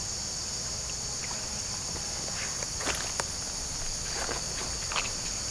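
Steady high-pitched shrilling of an insect chorus, with a few faint footsteps in the grass from about three seconds in.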